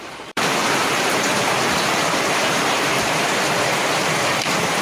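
A steady, loud rushing hiss that starts abruptly about half a second in.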